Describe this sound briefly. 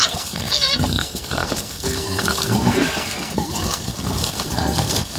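Several pigs grunting and squealing in a busy jumble of short calls as they crowd around buckets of feed.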